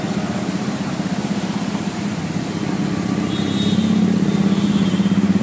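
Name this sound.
engine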